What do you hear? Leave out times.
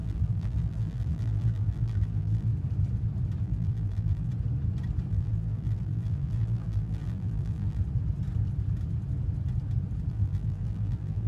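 Airbus A380 landing and rolling out on the runway, heard from inside the passenger cabin.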